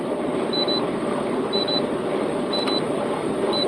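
Steady road and engine noise inside a truck cab at highway speed, with a short high beep repeating about once a second.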